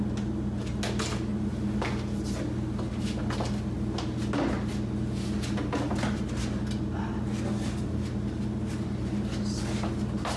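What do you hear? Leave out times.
Scattered light knocks and clicks from household items being handled and packed, over a steady low hum.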